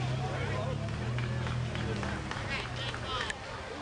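Indistinct voices of spectators and players talking and calling out, over a steady low hum that drops away a little after three seconds in.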